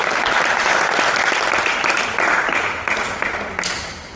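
Applause from a small group of spectators: dense clapping at first that thins out and dies away near the end.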